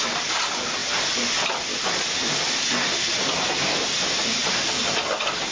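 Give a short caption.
Cab of BR Standard Class 2 2-6-0 steam locomotive 78022.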